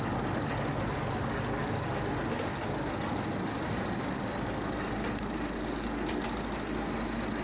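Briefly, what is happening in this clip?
A 110 hp six-cylinder Mercedes diesel in a barge running steadily just after a cold start, an even drone.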